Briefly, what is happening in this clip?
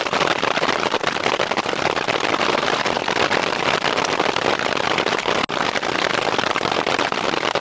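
Heavy hail and rain falling on the tarp and the ground: a loud, steady, dense patter of countless small impacts.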